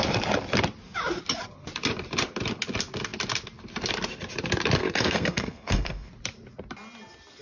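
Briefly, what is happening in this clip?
Chocolate granola clusters crumbled by hand and dropped into a glass bowl of yogurt.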